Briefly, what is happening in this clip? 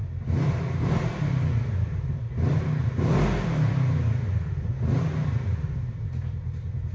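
Polaris RZR XP 1000's engine revving up and down several times.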